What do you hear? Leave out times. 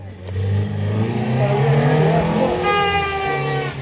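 Rally car engines revving hard through a hairpin, the pitch climbing through the gears and falling on braking and downshifts.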